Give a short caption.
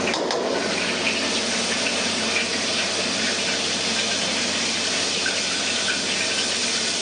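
Hot oil in a wok over a gas burner: a steady hiss with faint crackles and a low hum.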